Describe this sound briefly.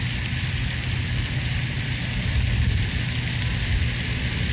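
Wind rumbling on the microphone over a steady hiss.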